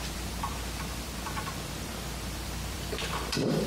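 A few faint clicks and light handling noise as an alto saxophone's neck strap is adjusted by hand, with a short vocal 'huh?' near the end.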